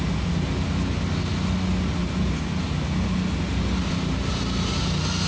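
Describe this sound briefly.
Scratchboard nib scraping the black coating in short strokes now and then, a faint hiss over a steady low mechanical hum.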